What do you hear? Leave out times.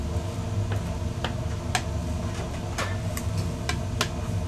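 A motor-driven machine running with a steady hum, with frequent sharp clicks and knocks over it.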